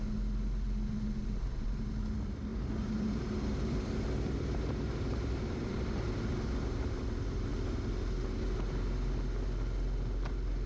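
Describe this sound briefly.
Motorcycle riding at a steady cruising speed on a highway: the engine runs steadily under a constant rush of wind and road noise.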